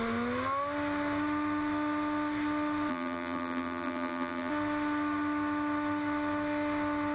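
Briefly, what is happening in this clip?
The electric motor and pusher propeller of a HobbyKing Bixler RC glider, heard from a camera on board, running with a steady whine over wind rush.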